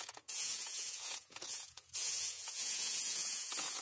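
Plastic bag and foam takeout container being handled, rustling and crinkling. A few short rustles in the first two seconds, then louder and steadier from about two seconds in.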